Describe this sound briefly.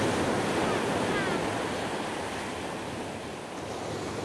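Small sea waves breaking on a gravel-and-sand beach.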